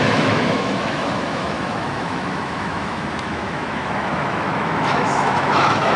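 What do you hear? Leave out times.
An SUV driving slowly past on asphalt, its engine and tyre noise swelling as it comes close.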